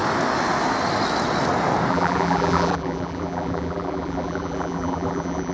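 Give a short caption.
Vintage Ganz UV tram running on street track: a steady rumble and rattle of its wheels and body on the rails, mixed with road traffic.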